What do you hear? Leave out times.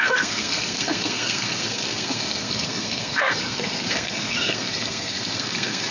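A few short, sharp animal calls.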